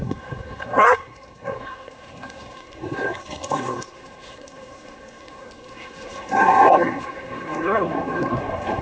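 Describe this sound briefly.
Several dogs barking in short, scattered barks: a few single barks early on.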